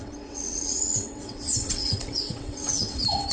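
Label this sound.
dog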